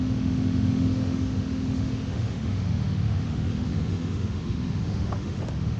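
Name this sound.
vehicle engine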